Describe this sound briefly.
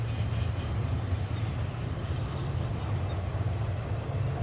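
BNSF double-stack intermodal freight train rolling by on the mainline: a steady rumble of wheels on rail that slowly fades as the last cars pull away.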